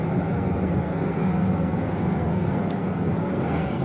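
A steady low hum under a faint even hiss, with no distinct events: room tone.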